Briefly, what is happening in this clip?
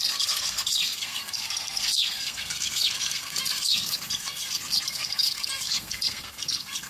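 Small flock of zebra finches chirping.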